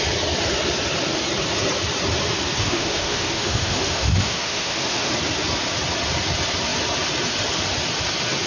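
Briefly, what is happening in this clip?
Waterfall pouring into a pool: a steady hiss of rushing, splashing water.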